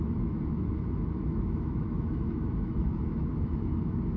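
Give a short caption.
Cabin noise of a Boeing 737-800 taxiing, heard from a window seat over the wing: a steady low rumble from its CFM56-7B engines at taxi power.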